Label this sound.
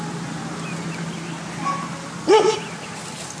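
dog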